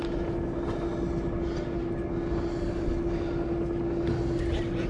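The sportfishing boat's onboard machinery running, a steady drone with a constant hum, over a low rumble.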